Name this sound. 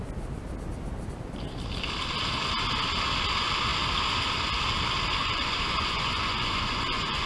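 applause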